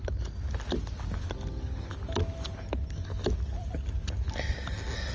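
Fixed-blade knife cutting small chips off the top end of a wooden stake. About five sharp cracks of wood come roughly a second apart, the loudest about two and a half seconds in.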